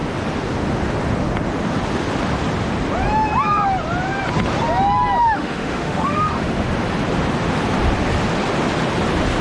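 Rushing whitewater of a Ganges rapid crashing around an inflatable raft, with wind buffeting the microphone. Several short shouted calls from voices on the raft come between about three and six and a half seconds in.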